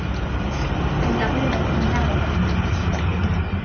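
Low rumble of a passing motor vehicle, swelling to its loudest mid-way and then easing off, with faint voices underneath.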